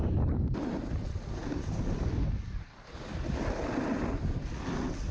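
Strong wind rushing and buffeting the camera microphone, a loud steady roar that dips briefly about three seconds in and then rises again.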